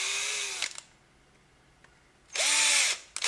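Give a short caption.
Cordless drill driving a tap back through a pre-tapped hole in an aluminium mount, chasing a thread that a screw would not go into. It runs in five short bursts of motor whine, the pitch falling within the runs.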